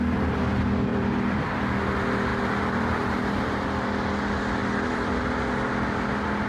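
Steady road traffic noise, a continuous even rush of passing cars, with a faint steady tone fading out during the first second or so.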